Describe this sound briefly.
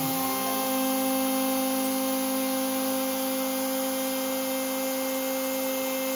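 Rat Rig KillerBee CNC machine milling aluminium.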